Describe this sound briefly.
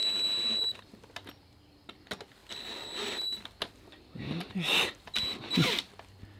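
Cordless drill driving a plug cutter into hard oak around a snapped-off screw, run in short bursts with a steady high whine. The cutter chatters and clicks as it skates, struggling to start its cut.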